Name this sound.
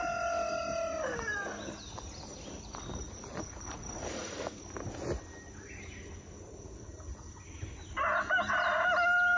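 rooster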